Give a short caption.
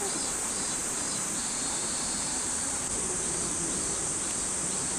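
Insects droning steadily at a high pitch.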